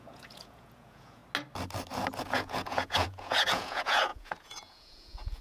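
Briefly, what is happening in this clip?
Long kitchen knife sawing through the hard crust of a loaf of bread on a wooden cutting board, a quick series of rough back-and-forth scraping strokes.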